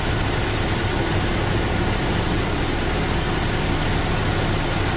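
Chevrolet 350 V8 (L-48, Quadrajet four-barrel) in a 1977 Corvette running steadily at a raised fast idle, about a minute into a cold start with the choke still engaged.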